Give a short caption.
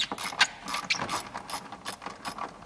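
Metal hand tools at work in a car's engine bay: sockets and a ratchet wrench clinking and clicking. A few sharp knocks are spread through it.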